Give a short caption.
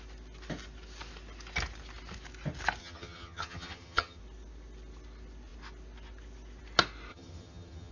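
Scattered clicks, knocks and light rubbing from the metal and plastic parts of a FarmerTec MS200t chainsaw kit, its engine and plastic tank housing, being handled and fitted together by hand. A few sharper knocks stand out among the small clicks.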